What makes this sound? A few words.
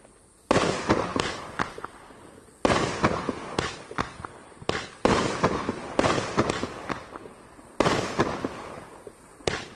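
fireworks cake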